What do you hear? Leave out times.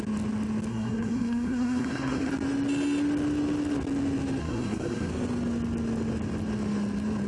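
1986 Kawasaki GTR1000 Concours inline-four engine pulling on the road at speed.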